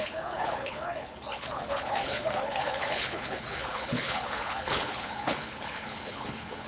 L'Aquila, Piazza d'Armi - 2017-05-22 03-Mercato pzza d'Armi